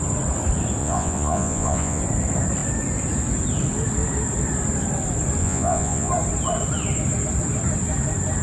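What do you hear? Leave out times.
Evening outdoor ambience: a steady high-pitched insect drone runs throughout, with birds calling now and then in short chirps and brief rising notes.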